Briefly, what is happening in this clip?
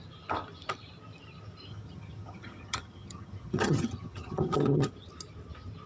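Fugu Tora 4000 spinning reel being taken apart by hand with a screwdriver.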